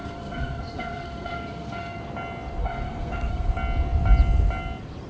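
Railway level-crossing alarm ringing with a pitched ding about twice a second, which stops suddenly about five seconds in as the train clears the crossing. Underneath, a low rumble from the departing freight train and wind.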